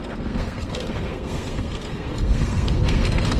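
Mountain bike riding fast downhill over a rough dirt trail: wind buffeting the microphone with a heavy rumble, with rattles and knocks from the bike over the bumps. The rumble gets louder about two seconds in.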